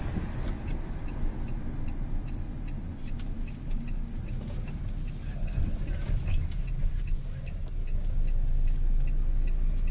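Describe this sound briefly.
Steady low rumble of a car driving along a road, heard from inside the cabin: road and engine noise.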